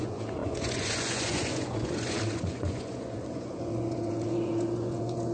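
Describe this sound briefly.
Sausage frying in a small pan on a gas camping stove: a steady hiss from the burner and the pan.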